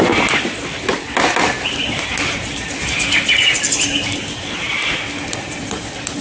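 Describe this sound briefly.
Birds chirping in the background, with scattered sharp clicks and knocks, a few of them loud.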